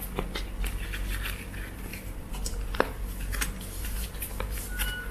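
Folded paper instruction leaflet being unfolded and handled: light, irregular crinkling and rustling of paper, with a sharper crackle about three seconds in.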